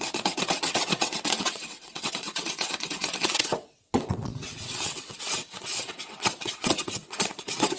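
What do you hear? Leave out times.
Utility knife blade cutting a shallow groove into a styrofoam cooler lid.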